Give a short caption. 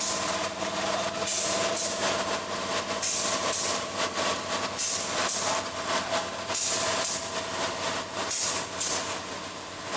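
Zip-lock plastic bag making machine running.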